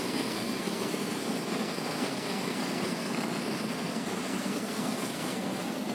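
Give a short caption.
Steady running of engines in slow, crawling traffic: motorcycles and a large tour bus close by, heard from a motorcycle, with no sudden events.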